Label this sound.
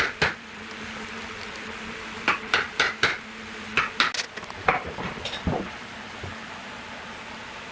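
knocking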